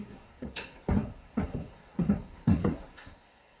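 Footsteps crunching through dry fallen leaves on a woodland floor, about two steps a second.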